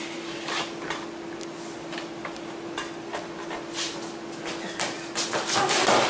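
Scattered small clicks and knocks over a faint steady hum, then an audience starting to clap near the end, the clapping swelling quickly.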